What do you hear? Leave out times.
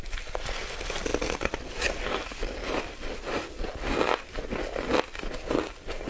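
Close-miked crunching of shaved ice being bitten off a spoonful and chewed, a dense run of rapid crackles.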